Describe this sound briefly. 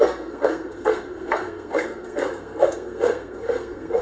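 Salad being tossed in a metal mixing bowl with one hand.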